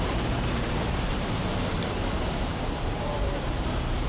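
Steady roar of city street traffic beside a busy road.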